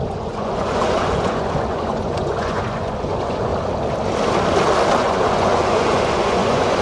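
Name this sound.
waves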